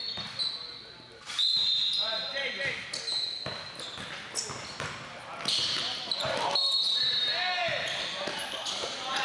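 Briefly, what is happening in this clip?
Basketball game sounds in a large, echoing gym: the ball bouncing on the hardwood, short high squeaks from sneakers, and players and spectators shouting.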